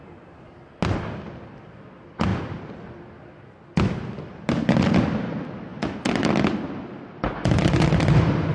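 Aerial firework shells bursting, a string of sharp bangs each trailing off in a long echo. Single reports come about a second and a half apart at first, then quick clusters of several bangs in the second half.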